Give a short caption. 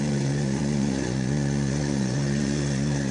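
Yanmar C30R crawler carrier's diesel engine running steadily as the loaded tracked dumper drives.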